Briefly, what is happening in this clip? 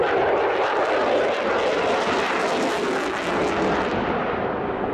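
F-22 Raptor fighter jet flying a display pass on afterburner.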